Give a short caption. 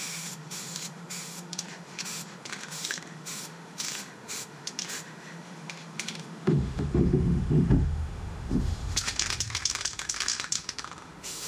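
Montana Hardcore aerosol spray paint cans with standard caps spraying.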